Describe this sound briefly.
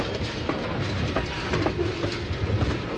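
Freight train of tank cars rolling past close by: a steady running noise with a dense, continuous stream of wheel clicks over the rail joints.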